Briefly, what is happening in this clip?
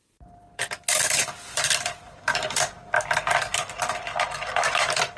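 Robotime ROKR Marble Parkour wooden marble run in motion: steel marbles clattering and clicking along the laser-cut wooden tracks and lift as the front crank turns the gears.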